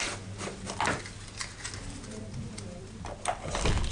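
Sporadic light clicks and small rattles from a plastic draw ball being opened and a paper slip handled, over a faint steady room hum.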